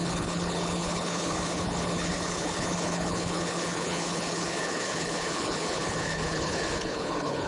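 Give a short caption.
Homemade jet engine on a test run: loud rushing air with a high, steady turbine whine and a low hum.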